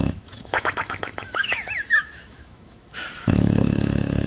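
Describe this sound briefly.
English bulldog snoring loudly in its sleep.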